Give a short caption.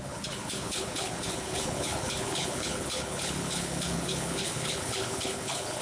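Nasi goreng stir-frying in a steel wok.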